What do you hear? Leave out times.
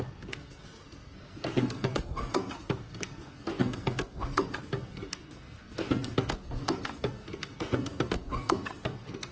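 Semi-automatic mask ear-loop spot welding machine running, its mechanism clattering in repeated bursts of rapid clicks with short quieter gaps between cycles.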